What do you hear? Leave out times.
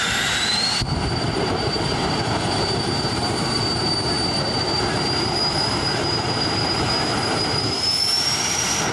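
Jet dragster turbine engines running loud at the starting line: a high whine over a heavy rush. The whine slides in pitch.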